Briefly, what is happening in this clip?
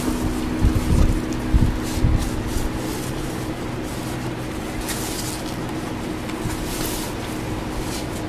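Thin plastic wrapping and a cardboard box handled around a motorcycle helmet.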